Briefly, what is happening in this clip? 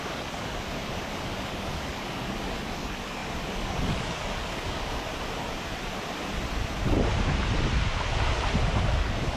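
Steady rush of river water pouring over a weir.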